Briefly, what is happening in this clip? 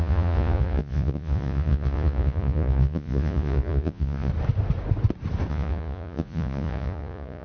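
Aerial firework shells bursting in rapid, continuous succession, a dense barrage of booms and bangs.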